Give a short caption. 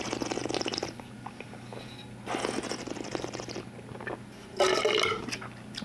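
A person sipping sparkling wine and working it around the mouth.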